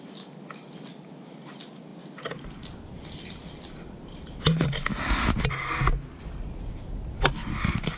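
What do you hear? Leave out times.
Handling noise from a handheld camera as it is moved and turned.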